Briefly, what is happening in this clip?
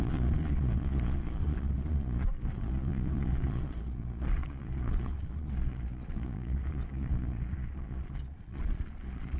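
Wind rushing over a helmet camera's microphone, mixed with a downhill mountain bike's tyres rolling fast over loose gravel and rock.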